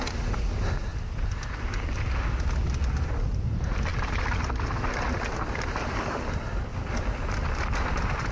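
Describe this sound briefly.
Wind buffeting the microphone over the rumble of mountain bike tyres rolling fast on a loose dirt trail, with rattles from the bike. The noise is loud and steady, with a few brief dips.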